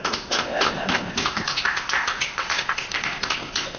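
Brief, sparse applause from a small audience: a few people clapping unevenly, stopping just before the end.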